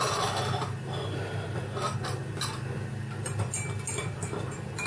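Metal teaspoon stirring in a ceramic mug, clinking against its sides in light, irregular taps, with a short ring near the end. A steady low hum runs underneath.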